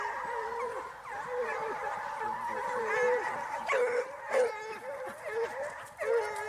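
A pack of French scent hounds baying in chorus as they run a hare's line, many voices overlapping. Louder single calls from nearby hounds come about four seconds in, again a little later, and near the end.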